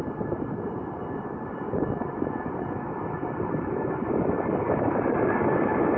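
Four Rolls-Royce RB211-524H turbofans of a Boeing 747-436 at take-off power during its take-off roll: a heavy rumble with a steady high whine, growing steadily louder as the jet comes nearer.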